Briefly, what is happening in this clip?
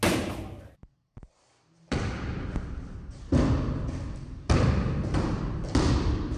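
Taekwondo kicks striking a handheld kick paddle.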